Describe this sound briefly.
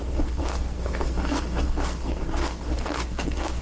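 Crisp vegetables being chewed close to a clip-on microphone.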